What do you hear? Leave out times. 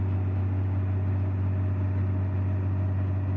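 New Holland crawler combine harvester's diesel engine running steadily with a strong low hum.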